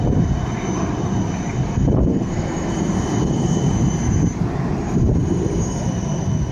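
City tram running on its rails: a steady low rumble with a few heavier thumps.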